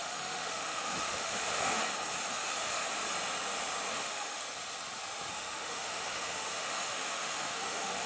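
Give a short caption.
Fendt 936 Vario and Fendt 714 Vario tractors, chained in tandem and pulling a deep plough, with their diesel engines running steadily under heavy load and a high whine over the engine note.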